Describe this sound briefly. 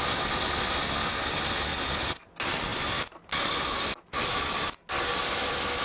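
Ryobi One+ HP 18-volt compact 3/8-inch cordless impact wrench hammering nuts tight in five bursts, with short breaks between as it moves from nut to nut.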